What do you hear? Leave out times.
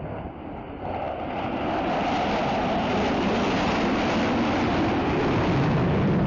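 Four Blue Angels F/A-18 Super Hornet jets flying past in tight formation.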